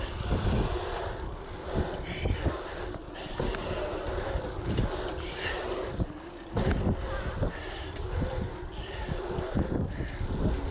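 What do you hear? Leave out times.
Mountain bike riding fast over an asphalt pump track: tyres humming on the tarmac, wind buffeting the camera's microphone, and occasional knocks and rattles from the bike over the rollers.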